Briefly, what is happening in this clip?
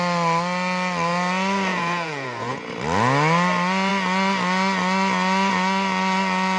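Stihl 382 two-stroke chainsaw running at high revs as it rips a plank lengthwise, its pitch wavering under the load of the cut.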